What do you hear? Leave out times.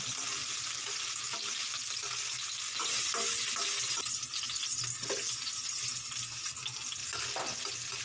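Garlic and ginger frying in hot oil in a stainless steel pan.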